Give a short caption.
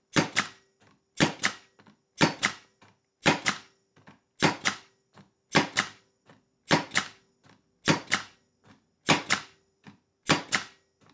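Pneumatic brad nailer firing 1-inch brad nails into a pine board at 70 psi.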